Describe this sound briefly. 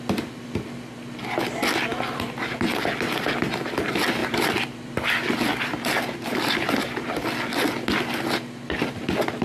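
A metal utensil stirring cornbread batter in a plastic mixing bowl: an irregular run of scrapes and clicks against the bowl, over a low steady hum.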